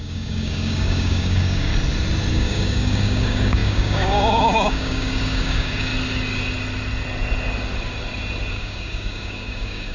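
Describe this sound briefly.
Motorboat engine running steadily.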